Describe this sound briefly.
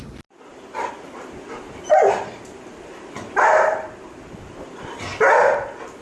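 Large golden-coated dog barking at its reflection in a mirror: one small bark.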